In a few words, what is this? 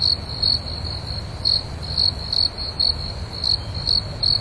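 cricket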